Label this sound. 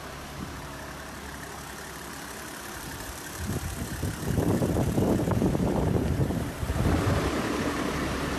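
diesel engine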